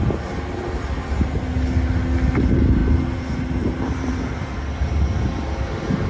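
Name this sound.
excavator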